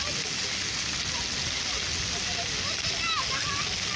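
Splash-pad water jets spraying steadily, a constant hiss of falling water, with children's voices in the background and a short high call about three seconds in.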